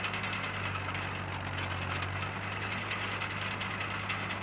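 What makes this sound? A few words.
crawler engine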